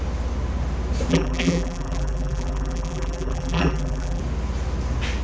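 A few light knocks and scrapes from handling pieces of wood and a wooden glue spreader, over a steady low hum. The sharpest knock comes near the end.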